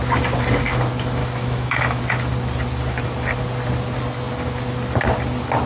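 A few faint clicks and taps of plastic and wire as hands push a wire into a timer relay's screw terminal and handle the relay, with a sharper click near the end, over a low steady hum.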